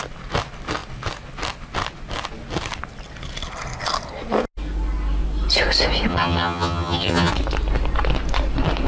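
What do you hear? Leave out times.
Frozen basil-seed ice rings being bitten and chewed close to a clip-on microphone: a rapid, irregular run of crisp crunches and cracks.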